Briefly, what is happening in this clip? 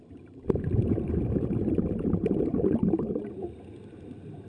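A Snuba diver's regulator breathing heard underwater.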